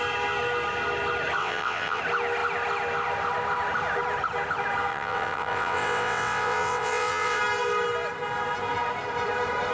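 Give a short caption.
A procession of touring motorcycles passing with their horns going.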